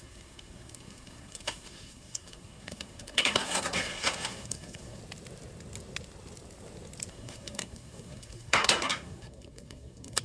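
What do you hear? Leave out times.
Wood fire burning on a bed of coals, crackling with scattered sharp pops.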